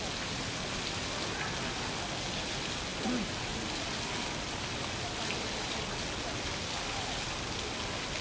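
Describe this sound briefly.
Water-curtain fountain: many streams of water falling from an overhead frame and splashing down into the pool, a steady, even rush of splashing water.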